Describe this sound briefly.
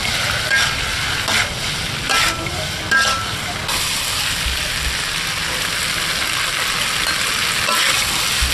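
Chicken eggs and green onion sizzling in a metal wok as they are stir-fried and scooped out. A metal utensil clinks sharply against the wok several times.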